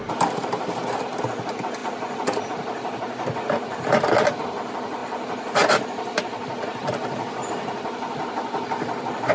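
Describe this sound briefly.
Hands unscrewing and working loose the slip nuts of a white plastic sink P-trap.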